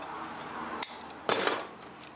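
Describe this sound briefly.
Small metal shears cutting thin metal strip for a batik stamp: a quick run of sharp snips and clicks.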